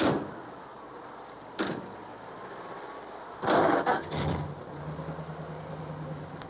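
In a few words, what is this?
knocks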